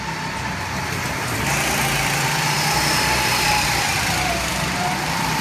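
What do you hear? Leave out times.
Go-karts' small engines running as a group of karts approaches and passes on the track.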